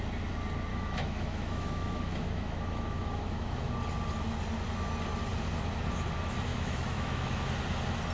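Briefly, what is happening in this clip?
Diesel engines of heavy earthmoving machines, a Caterpillar 631E wheel tractor scraper loading among them, running with a steady drone.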